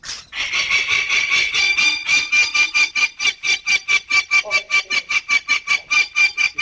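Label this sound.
falcon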